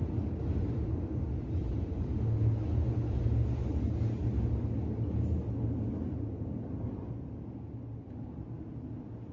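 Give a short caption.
MTR M-train running past the platform without stopping.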